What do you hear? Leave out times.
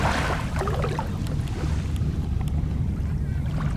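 Small waves on Lake Michigan lapping at a pebbly shore.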